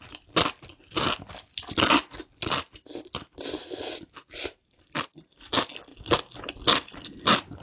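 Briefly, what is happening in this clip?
Close-miked chewing of a mouthful of enoki mushrooms.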